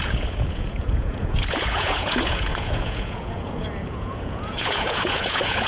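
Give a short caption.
Water splashing and sloshing through a perforated stainless-steel sand scoop as it is shaken under the surface to wash mud out.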